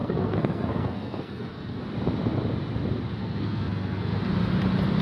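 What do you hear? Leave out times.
Wind buffeting the microphone over engine and road noise from a motorcycle riding through city traffic.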